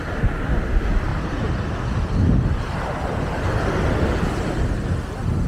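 Wind buffeting the microphone over surf washing up the beach, with a swell of noise from a wave about halfway through.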